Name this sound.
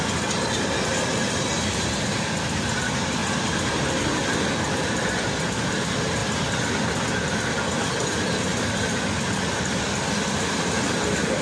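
freight train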